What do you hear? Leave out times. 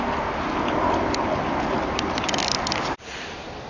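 Steady outdoor background noise, an even rushing hiss over a low hum.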